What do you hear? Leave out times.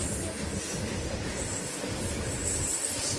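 Freight train of covered goods wagons rolling past close by: a heavy, steady rumble and clatter of steel wheels on rail, with short high-pitched wheel squeals now and then.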